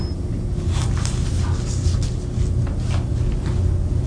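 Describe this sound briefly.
A steady low rumble, with a few faint soft ticks scattered through it.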